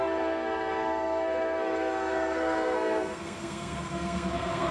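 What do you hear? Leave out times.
Air horn of a CSX ES44AH freight locomotive blowing a long blast as it reaches the crossing.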